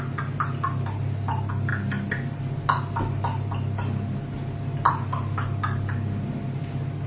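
Irregular soft clicks and smacks, a few a second, from a ring-tailed lemur grooming, mouthing and licking at close range, over a steady low room hum.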